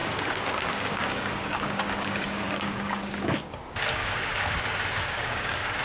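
Model railway train running on the layout's track: dense fine clicking and crackle of small wheels on the rails over a steady electric-motor hum. The sound drops out for a moment about three and a half seconds in, and a lower hum carries on after it.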